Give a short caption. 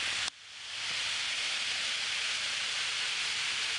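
Long HO scale freight train of Bethgon coal cars running fast around a spiral track: the metal wheels rolling on the rails make a steady, loud hiss.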